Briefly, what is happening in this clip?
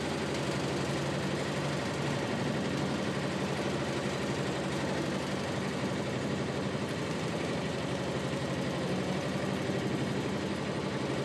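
Small motorboat's engine running steadily as the boat cruises slowly along the river.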